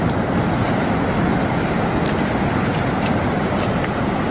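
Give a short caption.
Steady rush of surf breaking on the beach, mixed with wind noise on the microphone, with a few faint ticks.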